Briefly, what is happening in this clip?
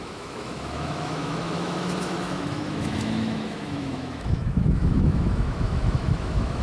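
Car engines and tyre noise close by.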